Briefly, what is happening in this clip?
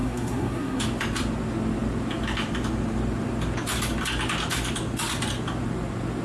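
Typing on a computer keyboard.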